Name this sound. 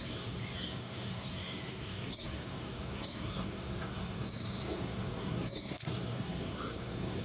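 bird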